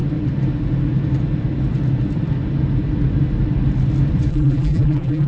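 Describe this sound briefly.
Steady cabin noise of a jet airliner in flight, heard from inside at a window seat: a loud, even rumble and hum of the engines and the air rushing past.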